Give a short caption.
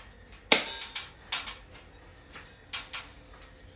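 Scattered light clicks and knocks from handling tools and gear.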